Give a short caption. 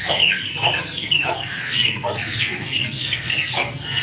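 Chickens clucking with a steady stream of high chirping calls throughout, and scattered light clicks and scrapes of a knife peeling potatoes on a wooden board.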